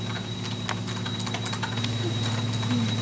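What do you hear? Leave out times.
Steady low electrical hum with a faint high whine, under scattered light clicks and taps.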